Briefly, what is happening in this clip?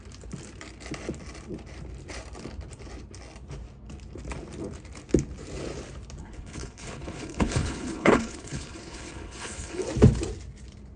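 Plastic shrink wrap crinkling and tearing as it is pulled off a backgammon board.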